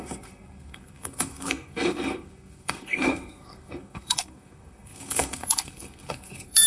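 Metal fork scraping and tapping on a ceramic plate as it cuts through soft cinnamon rolls, with a few sharp clicks partway through. Near the end a bright ringing chime, the loudest sound, dies away over about half a second.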